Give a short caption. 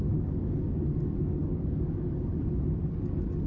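Airbus A320 cabin noise in flight: a steady, loud rumble of airflow and the IAE V2500 engines.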